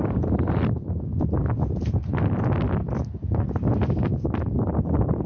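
Wind buffeting a phone's microphone on an open seawall: a heavy, steady low rumble, with irregular short clicks and knocks throughout.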